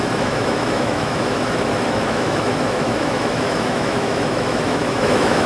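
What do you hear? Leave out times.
EDRO DynaWash three-pocket end-loader washer-extractor running: a steady rushing noise with a faint, high, steady whine.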